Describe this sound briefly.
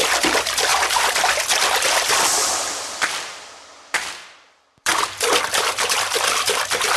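Shallow water splashing and sloshing as a person wades and kicks through it. It comes in three stretches, each fading away, with two short silences between.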